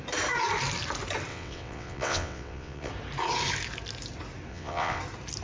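A wooden spoon spreading and pressing a moist minced-meat and grated-vegetable filling in a glass baking dish: about four soft, wet scrapes and taps, a second or so apart.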